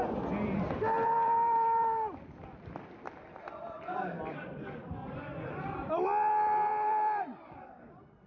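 Football crowd noise with a man shouting two long, held calls, each about a second and a half, the pitch dropping at the end: one early on, the other near the end.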